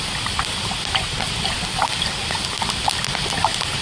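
Campfire of burning spruce branches crackling: scattered, irregular sharp pops, one louder about three seconds in.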